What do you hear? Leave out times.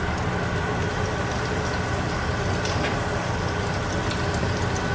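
Floured salmon chunks deep-frying in hot oil: a steady sizzle with a few faint pops as pieces go into the pan.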